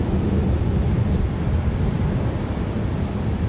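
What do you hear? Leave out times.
Thunder rolling from a lightning storm.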